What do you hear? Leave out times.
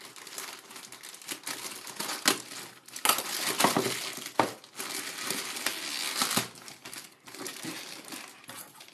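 Packing paper and plastic wrap being crumpled and torn by hand, an irregular crinkling with sharp crackles throughout.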